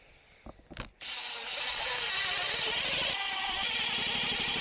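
Cordless oil-impulse impact driver driving a screw into a plastic antenna mounting plate. After a couple of clicks it starts about a second in and runs steadily, breaking briefly near the middle and then going on with a fast, dense rattling pulse.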